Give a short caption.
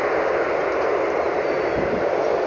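Passenger train's coaches rolling away on the track, a steady rumble of wheels on rail that fades slightly as the train recedes.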